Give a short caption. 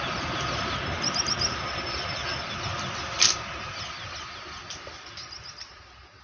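Diesel-electric multiple unit (DEMU) train pulling away, its rumble fading steadily into the distance.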